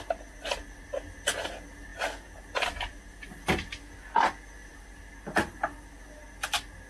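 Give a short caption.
Light clicks and a few sharper knocks of a hand tool and fingers on a chainsaw's plastic top cover as it is opened to get at the spark plug.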